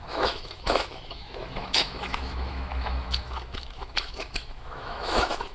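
Close-miked eating sounds of a person biting into and chewing braised pork on the bone, a run of sharp wet bites and crackles.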